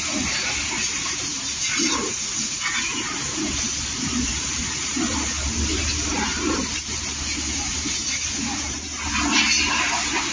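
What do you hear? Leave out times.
Steady hissing spray of a service-station high-pressure washer or spray gun working over a scooter, with a low machine hum underneath at times and a few short knocks.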